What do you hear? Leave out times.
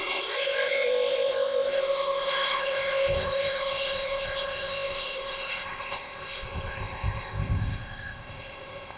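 Whine of a FunJet RC model jet's electric motor and propeller.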